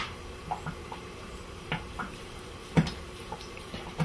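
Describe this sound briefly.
A knife slicing through a cooked chicken breast, the blade tapping and clicking against a ridged wooden cutting board at irregular moments.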